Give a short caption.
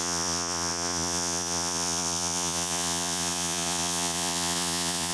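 Tractor-driven Mayur thresher running steadily while threshing mung bean crop, its drum and fans with the tractor engine underneath.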